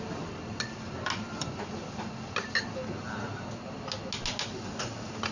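Metal utensils and dishes clinking and tapping at a teppanyaki griddle in short, scattered knocks, with a quick cluster of sharp clinks about four seconds in.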